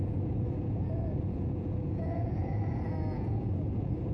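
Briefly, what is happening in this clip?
Jet airliner cabin noise from a window seat over the wing: a loud, steady engine rumble with a steady hum above it. A faint voice or child's cry comes through a couple of times.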